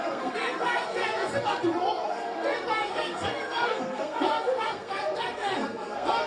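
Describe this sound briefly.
A congregation praying aloud all at once: many overlapping voices, with no one voice standing out.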